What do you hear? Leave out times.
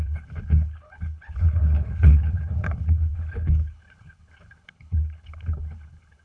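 Sliding-seat rowing wherry under way.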